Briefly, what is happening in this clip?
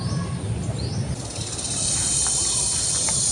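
Birds chirping in short, rapid, high calls over a steady high insect drone in a tropical forest.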